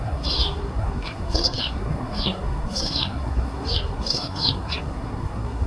Spichrzowa, Gorzów Wielkopolski, Polska - Birds on the east boulevard
Birds around the east boulevard by the river.